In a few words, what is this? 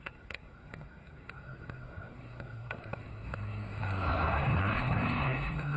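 rally car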